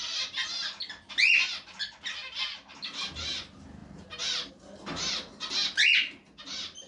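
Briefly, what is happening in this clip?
Cockatiels calling while mating.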